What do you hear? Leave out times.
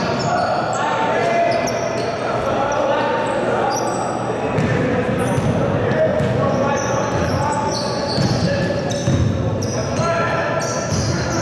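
Basketball dribbling on a hardwood gym floor, with short high sneaker squeaks and players' shouts, all echoing in a large hall.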